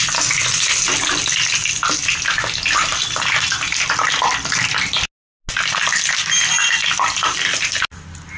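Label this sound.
frying oil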